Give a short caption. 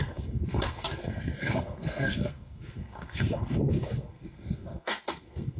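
Scattered sharp clinks and taps of bricklaying, a steel trowel knocking against hollow clay bricks and mortar, with voices in the background.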